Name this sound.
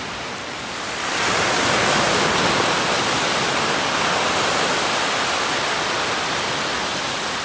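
ocean waves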